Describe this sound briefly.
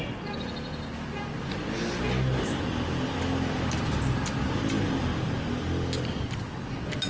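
Someone eating with chopsticks: a few sharp clicks of chopsticks against a ceramic rice bowl.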